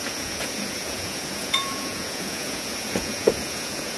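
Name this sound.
clinking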